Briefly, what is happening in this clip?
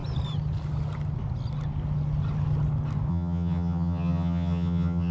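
Steady low drone of a distant motorboat engine.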